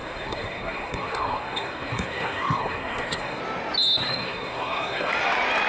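A basketball bouncing a few times on the hardwood court over a faint arena crowd murmur with scattered voices. About three and a half seconds in, a short high whistle blast is the loudest sound.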